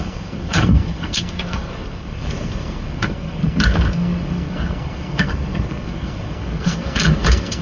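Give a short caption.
Scattered clicks and clinks of a metal tube and water-pump pliers being handled.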